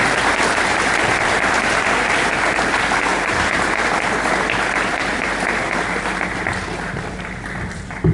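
An audience applauding, with one clapper standing out in a steady beat of about three claps a second; the applause dies away over the last two seconds, and a low thump sounds near the end.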